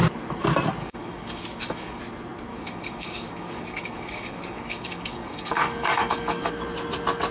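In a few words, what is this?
grater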